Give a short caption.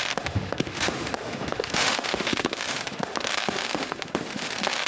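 Wezz MC127 multi-shot firework battery firing shot after shot.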